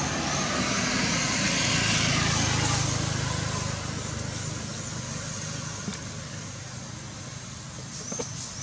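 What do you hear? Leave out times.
A road vehicle passing.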